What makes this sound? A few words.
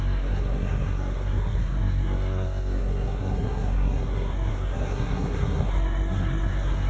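engine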